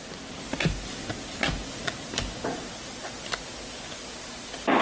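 A stack of Panini Prizm football cards being thumbed through by hand: faint scattered clicks of card edges snapping past each other, then a louder short swish of card sliding on card near the end.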